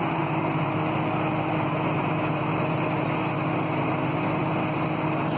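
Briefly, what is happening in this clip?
An engine running steadily at a constant speed.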